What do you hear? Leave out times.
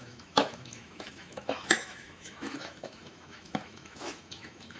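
Metal forks clinking and scraping on plates in sharp, irregular clicks, with some chewing between them.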